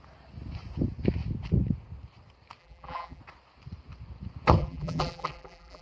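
Low thumps of crutches and feet on artificial turf as a football is lined up, then a sharp kick of the ball about three-quarters of the way through, followed by a few quicker knocks.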